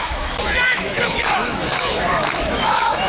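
Football crowd in the stands shouting and cheering, many voices at once, with sharp hits about twice a second.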